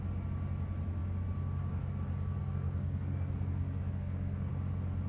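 Steady low drone of a large engine, with a faint steady whine above it.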